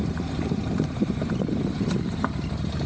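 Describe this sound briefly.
Honda NC750X motorcycle's parallel-twin engine running at low revs as the bike pulls away and is ridden slowly and gently.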